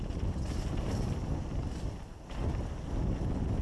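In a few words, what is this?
mountain bike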